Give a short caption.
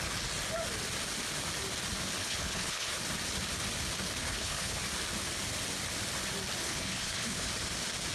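Heavy, steady rain, with rainwater pouring in a stream off a sagging, overflowing gutter and splashing onto concrete.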